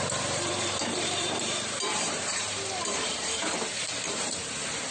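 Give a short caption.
A flat metal spatula stirring and scraping chicken curry in a metal kadai, with frequent clicks and scrapes against the pan over a steady sizzle of frying.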